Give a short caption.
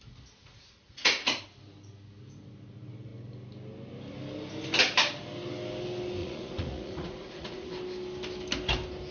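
Doors and latches clicking and knocking as someone walks through a flat.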